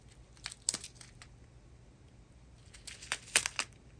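Small clear plastic zip-lock bags of resin diamond-painting drills crinkling faintly as they are handled, in a few short scattered crackles with a closer run of them near the end.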